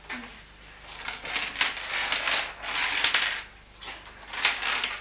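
Dominoes clicking and clattering against one another and the tabletop, in a quick run about a second in and a shorter burst near the end.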